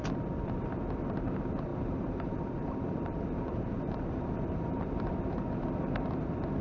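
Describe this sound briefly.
Steady engine and road noise inside a moving truck's cab at highway speed, with a faint steady whine.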